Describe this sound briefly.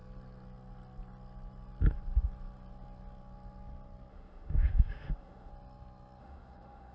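Small Mercury outboard motor pushing an inflatable dinghy, running steadily at one even pitch.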